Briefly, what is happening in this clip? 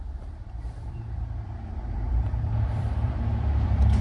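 A few sharp clicks from the ignition and dash.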